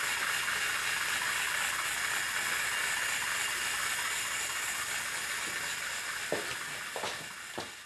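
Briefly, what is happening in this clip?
Toy car's small battery-powered electric motor and gears whirring steadily as it drives.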